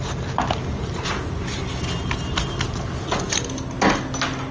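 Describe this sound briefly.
Keys jangling, with scattered clicks and knocks as a door is passed through.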